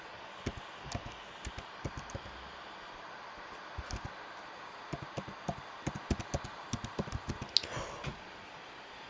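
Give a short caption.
Typing on a computer keyboard.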